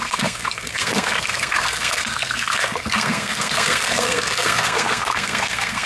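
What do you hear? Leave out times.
Water splashing and trickling as leafy greens and a napa cabbage are swished through a large aluminium basin of water and lifted out, water streaming off the leaves back into the basin.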